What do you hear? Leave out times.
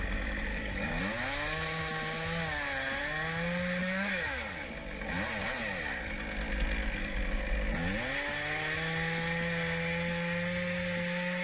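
Stihl top-handle chainsaw idling between several bursts of throttle as it cuts through pine, the engine note rising and falling with each cut.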